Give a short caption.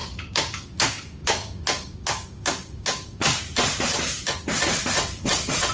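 Hammer blows on a metal bearing driver, tapping new bearings into a Mud Buddy mud-motor lower unit housing, with the driver resting on the inner race.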